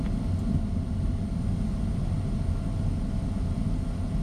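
Cockpit noise of a Cessna 680 Citation Sovereign business jet rolling along the runway after landing: a steady low rumble of wheels and idling turbofan engines, with faint steady tones above it.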